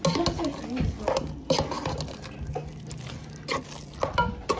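Metal spoon stirring mashed potatoes and milk in a bowl, with irregular sharp clinks as the spoon knocks against the bowl.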